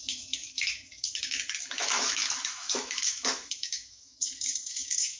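Mustard seeds and urad dal sizzling in hot oil in a kadai, with scattered sharp pops and crackles: the tempering (thalippu), the oil hot enough for the seeds to crackle.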